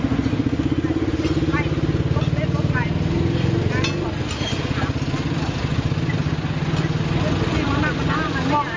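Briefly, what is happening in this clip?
A steady low engine-like drone runs throughout, with scattered light metal clicks and scrapes of a spatula and fork on a flat steel roti griddle.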